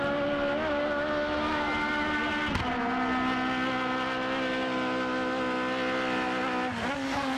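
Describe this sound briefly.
Fiat 131 rally car's engine under hard throttle.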